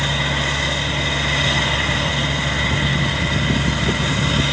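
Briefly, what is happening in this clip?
Old crawler bulldozer's diesel engine running steadily as it drives along towing a disc harrow.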